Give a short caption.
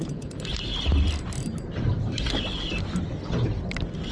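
Spinning reel being cranked to wind in a hooked fish under load.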